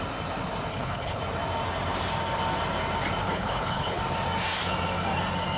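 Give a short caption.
GB Railfreight Class 66 diesel locomotive 66727 passing at the head of a freight train, its EMD two-stroke V12 engine giving a steady drone while the wheels squeal with thin high tones.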